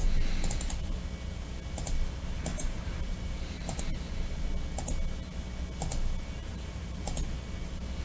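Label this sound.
computer mouse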